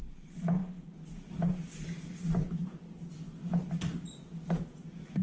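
Large kitchen knife chopping through a stack of sliced turkey breast and knocking on the cutting board, about one chop a second, with a quicker flurry of chops near the end.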